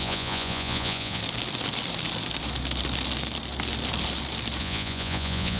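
Hail and rain striking a car's windshield and roof, heard from inside the cabin as a dense run of small ticks over the low steady hum of the idling car.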